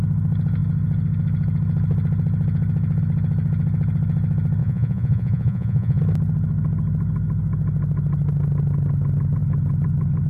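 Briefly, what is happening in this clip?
LG washing machine drum spinning, heard from inside the drum.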